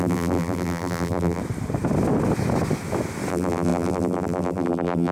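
Strong wind buffeting the phone's microphone in uneven gusts, over the wash of waves breaking on the sand.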